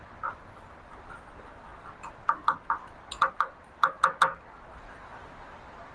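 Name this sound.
chopsticks on bowl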